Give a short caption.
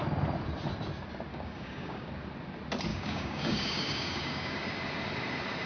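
Moscow metro carriage of the Big Circle Line in motion, heard from inside: wheel and running-gear rumble.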